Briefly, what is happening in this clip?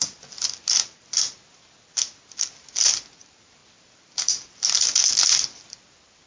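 Plastic 3x3 speed cube being turned fast by hand: bursts of rapid clicking and clacking of the layers, broken by short pauses.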